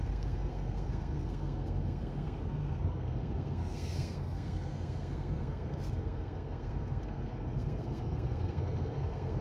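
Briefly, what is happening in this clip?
Car cabin noise while driving.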